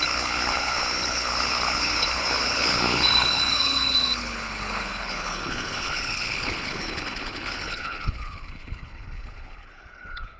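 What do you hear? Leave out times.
Align T-rex 550 electric RC helicopter, running on a 6S lipo, hovering with a steady whine from its motor and rotors.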